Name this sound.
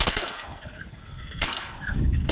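duck, shotgun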